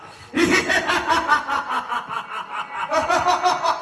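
A man's loud theatrical stage laugh in fast repeated 'ha-ha-ha' pulses, starting about half a second in, with a brief break about three seconds in before a second run.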